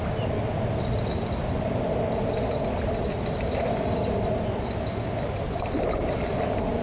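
Wind rumbling on the microphone over steady lakeside noise, with faint water splashing as a hooked carp is brought to the landing net; a brief splash stands out about five and a half seconds in.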